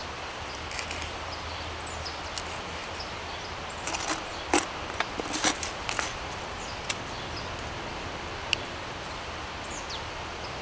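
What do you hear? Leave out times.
Knife clicking and scraping on a wooden cutting board while slicing meat, as scattered sharp taps over a steady outdoor hiss.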